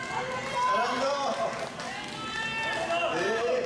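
Voices of several people overlapping, talking or calling without clear words.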